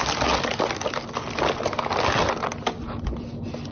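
Plastic wrapper of an Oreo cookie package crinkling as it is handled, loudest over the first two and a half seconds and then quieter.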